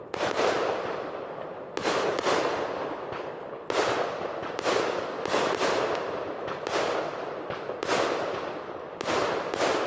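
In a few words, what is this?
fireworks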